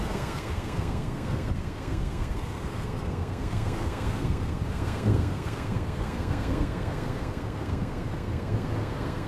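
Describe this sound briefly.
Wind buffeting the microphone on the deck of a ferry under way, over the steady wash of water along the hull. A few brief stronger gusts break through.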